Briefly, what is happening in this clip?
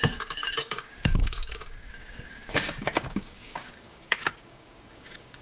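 Dishes and cutlery clinking as food and drink are handled.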